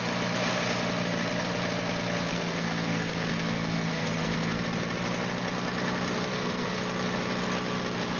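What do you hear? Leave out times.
Toro CCR 2450 snowblower's two-stroke engine running.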